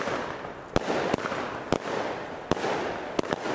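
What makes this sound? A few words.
fireworks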